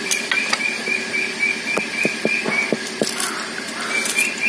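An insect chirps steadily in a fast, even pulse. A few light knocks come in the first three seconds, and about three and a half seconds in there is a brief slosh of water as hands go into a bucket to wash the cut snakehead fish.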